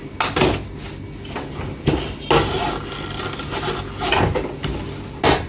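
Electric roti maker being handled: its metal lid is swung shut and pressed down by the handle, giving several sharp clacks and knocks, the loudest about two and a half seconds in and near the end, over a low steady hum.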